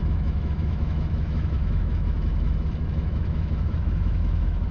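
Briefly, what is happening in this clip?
Small fishing boat's engine running steadily.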